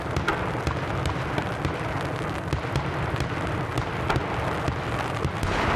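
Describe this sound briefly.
Daytime fireworks display.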